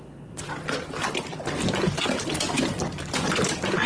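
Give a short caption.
Water running from a kitchen tap into a sink.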